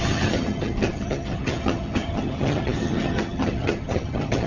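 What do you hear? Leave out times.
Broad-gauge diesel-hauled passenger train.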